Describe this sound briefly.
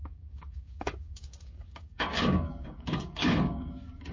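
Scattered clanks and knocks of gloved hands and tools working a truck's stainless exhaust pipe and band clamp loose.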